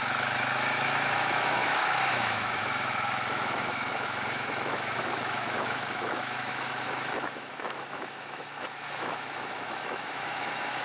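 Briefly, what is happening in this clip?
Motorcycle engine running under way, with wind gusting on the bike-mounted microphone.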